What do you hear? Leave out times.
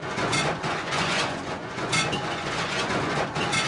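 Dishwashing clatter: ceramic plates and metal pots and pans knocking and clinking against each other and the steel sink, in quick irregular knocks.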